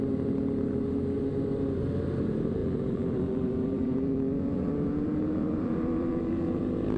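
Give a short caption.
Motorcycle engine running at riding speed, its pitch slowly climbing and dipping with the throttle, over steady road and wind noise.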